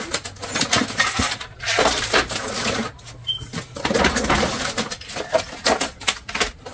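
Plastic-packaged craft stencils and dies being picked up and set down on a table: a string of clicks, taps and plastic rustles. About three and a half seconds in comes one short, high chirp from a smoke alarm whose battery is running low.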